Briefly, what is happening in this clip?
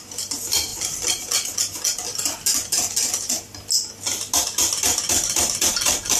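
Wire whisk beating crêpe batter in a glass bowl, the whisk clinking against the bowl.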